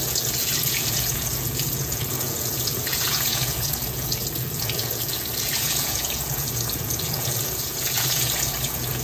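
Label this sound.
washing machine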